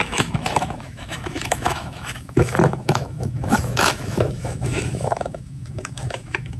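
Rustling and handling noise with scattered sharp clicks and knocks, the loudest cluster of knocks between about two and four seconds in.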